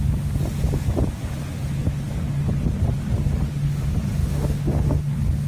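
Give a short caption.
Motorboat engine running at a steady pitch while the boat moves through a channel, with heavy wind buffeting on the phone's microphone.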